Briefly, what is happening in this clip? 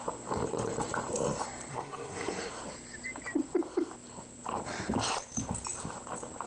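Boston terrier chewing and gnawing an orange rubber squeaky toy: a busy run of short clicks and knocks.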